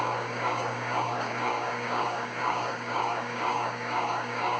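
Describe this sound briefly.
Consul Facilite CWC10 top-load washing machine running.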